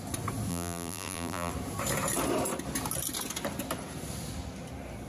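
Microcanner in-line canning machine running with water: aluminium cans clinking and clicking as they move through the conveyor, filler and seamer, over a steady machine hum. A cluster of sharp metallic clicks and a brief rushing burst come about two seconds in.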